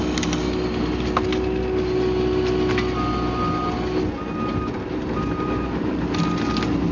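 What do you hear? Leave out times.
Diesel engine and hydraulics of a Case TV450 compact track loader running steadily, heard from inside the cab.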